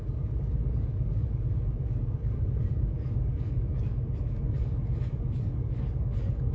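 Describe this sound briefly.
Semi-truck cab at highway speed: a steady heavy low rumble of engine and road noise.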